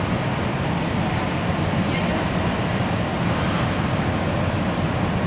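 Steady rink ambience: a low, even rumble of arena room noise with indistinct voices of people at the boards.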